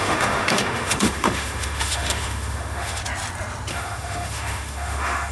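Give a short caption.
Gloved hand working at the back of a car headlight housing in the engine bay.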